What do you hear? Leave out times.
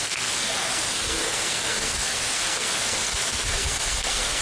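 Steady, even outdoor hiss.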